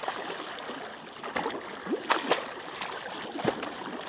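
Shallow water splashing and sloshing as a toddler slaps and paddles in it with his hands, with several sharper splashes among a steady wash of water.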